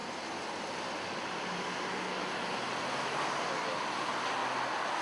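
Road traffic: engine and tyre noise of passing vehicles, swelling gradually and loudest near the end.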